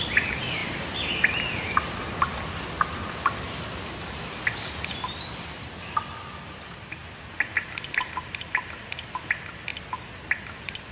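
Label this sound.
rain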